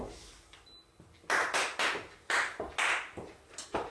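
Hand clapping in a rhythm: three quick claps, then two slower ones, then a couple of fainter knocks, an attention signal after "pay attention".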